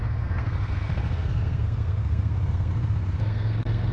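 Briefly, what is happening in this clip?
KTM 1290 Super Duke R's V-twin engine running at riding speed.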